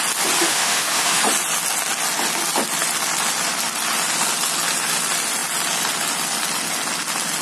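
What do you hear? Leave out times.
Steady sizzling of pasta frying in a hot pan as it is stirred with a wooden spatula.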